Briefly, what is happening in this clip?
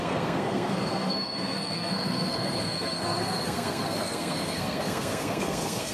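Freight train cars rolling past, a loud steady noise of wheels on rail.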